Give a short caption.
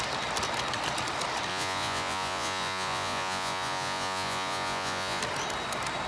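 Model railway wagons rolling past close by on the layout's track: a steady rolling rush dotted with many quick clicks of the wheels over rail joints.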